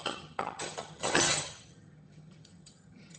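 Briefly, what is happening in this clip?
Clinking and knocking of a drinking glass and spoon being handled, in several short clusters of sharp clicks.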